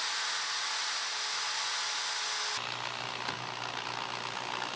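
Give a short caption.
Corded electric drill boring a small hole into a pine board.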